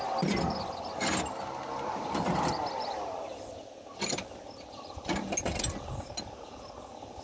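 A few sharp clicks and knocks from hands handling the tractor's engine parts, the loudest about half a second in, over a faint steady drone.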